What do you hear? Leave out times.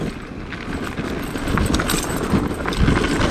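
Electric kick scooter and its towed trailer rolling over an unpaved gravel road: a steady rumble of tyres on stones, with sharp knocks and rattles from bumps.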